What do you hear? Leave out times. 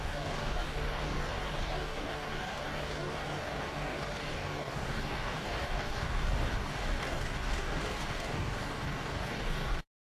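Road traffic and vehicle engines running at the roadside, with a low steady engine hum that comes and goes, under indistinct voices.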